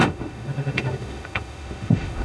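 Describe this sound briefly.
Scattered knocks and scrapes as a large Akbash dog climbs out of a plastic travel crate onto a pickup's bedliner, its paws and claws on the plastic and the crate shifting.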